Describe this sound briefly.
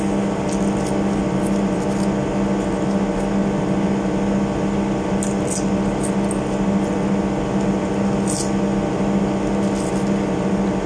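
Steady electrical hum, with a dozen or so brief soft clicks and smacks from chewing food scattered through it.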